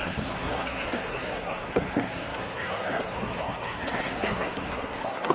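Outdoor crowd ambience: scattered distant voices over a steady rushing hiss of wind on the microphone.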